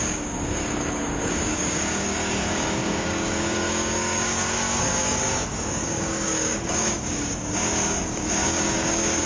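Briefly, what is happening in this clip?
Street stock race car's engine heard from inside the cockpit under racing load.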